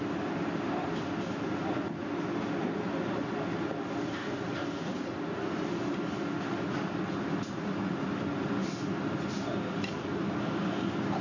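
Steady mechanical rumble of a busy restaurant kitchen, with a few faint taps and scrapes of a cleaver on a wooden cutting board as cooked conch is sliced.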